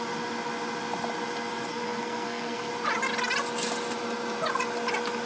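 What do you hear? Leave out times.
Steady hum of a small electric motor with a few fixed tones.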